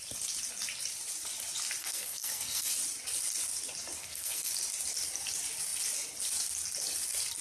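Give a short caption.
Sliced onions sizzling in hot oil in a kadai: a steady hiss with many small crackles.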